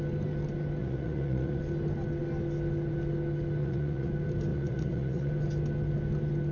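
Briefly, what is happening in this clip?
Boeing 737-800's CFM56-7B turbofan engines at low taxi thrust, heard inside the passenger cabin. A steady drone of several held hum tones over a low rumble, with no change in level.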